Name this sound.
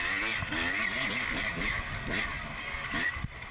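dirt bike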